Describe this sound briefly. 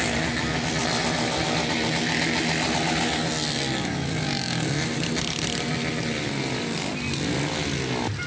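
Several small street motorcycle engines revving and running, overlapping, their pitch rising and falling as riders hold wheelies down the strip.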